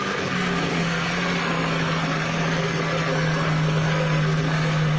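Countertop blender running steadily at one speed, mixing a pão de mel batter of milk, honey, cocoa, sugar, spices and flour.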